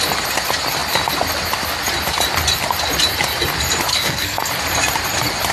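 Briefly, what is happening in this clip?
Horse-drawn carriage on the move: a horse's hooves clip-clopping in irregular knocks over a steady rolling noise from the carriage.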